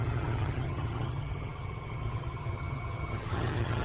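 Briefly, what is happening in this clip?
Farm tractor's diesel engine running under load as it reverses on a slope.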